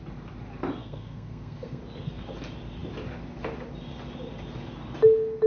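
A glass bottle clinks against a glass on a small wooden table, then light knocks and scuffs follow in a quiet tiled room. Near the end comes a sharp knock with a short ringing tone after it.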